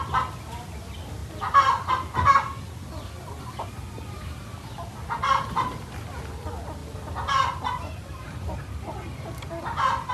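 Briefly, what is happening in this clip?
A flock of layer chickens clucking and calling.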